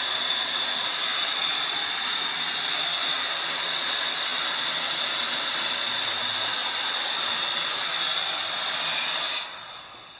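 Old electric heat gun running steadily, a loud rush of blown air with a high whine, used to dry the metal. It is switched off about nine and a half seconds in and winds down.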